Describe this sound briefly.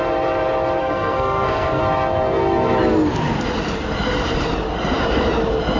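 Railroad grade-crossing bells ringing steadily with a regular pulse.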